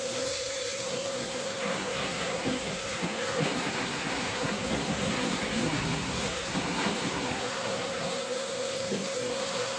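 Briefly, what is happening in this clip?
Forced-air dog dryer at a self-service dog-wash tub blowing steadily: a rush of air with a steady motor whine, played over a wet dog's coat.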